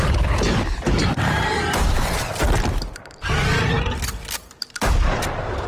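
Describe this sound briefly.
Film action-scene sound: rifle gunfire in several loud bursts of shots, mixed with heavy thuds, as a police officer fires at a charging creature.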